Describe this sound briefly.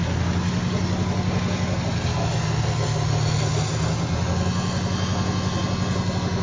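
A motor running at a steady speed: a low, even drone that holds the same pitch and level throughout.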